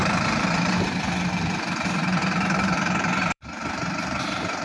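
Truck engine idling steadily, with a brief total dropout about three and a half seconds in.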